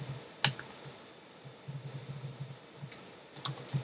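A few faint, scattered computer keyboard keystrokes as code is typed, the clearest about two-thirds of a second in and a quick cluster near the end, over a faint on-and-off low hum.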